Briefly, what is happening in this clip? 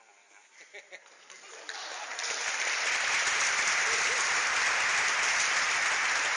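An audience in a large hall applauding.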